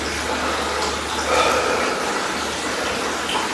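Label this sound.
breathing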